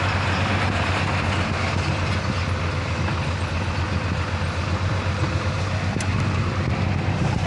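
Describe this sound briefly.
Heavy diesel truck engine running steadily with road noise, heard from the cab while driving slowly.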